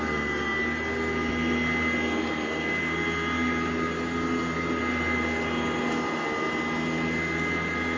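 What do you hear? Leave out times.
Sanitaire SC899 commercial upright vacuum cleaner running steadily on carpet.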